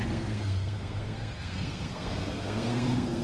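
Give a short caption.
Taiga Nomad electric snowmobile running under way, a loud steady drivetrain whine that swells slightly in pitch.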